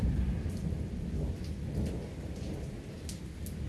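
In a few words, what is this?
thunder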